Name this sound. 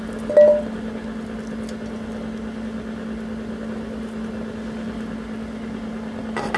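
kitchen hum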